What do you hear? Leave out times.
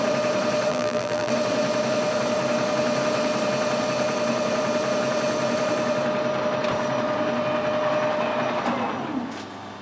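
Metal lathe running with a steady whine while turning a stepped aluminium workpiece, taking a half-millimetre cut.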